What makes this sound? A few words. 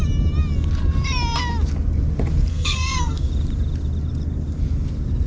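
cat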